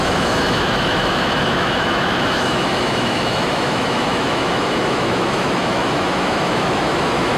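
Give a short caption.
Loud, steady din of a large container ship's engine-room machinery, a dense rushing noise with a few faint steady whines on top.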